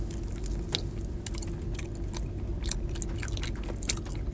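Close-up chewing of a soft, goo-filled gummy candy ball (Efrutti watermelon splash gummy): irregular short clicks and mouth smacks over a steady low hum.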